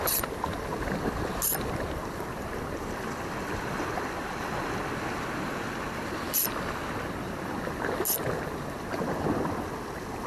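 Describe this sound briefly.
Steady wash of the sea against a rocky shore, with wind on the microphone.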